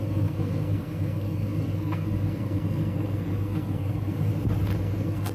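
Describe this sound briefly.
Steady low background hum with a few faint clicks.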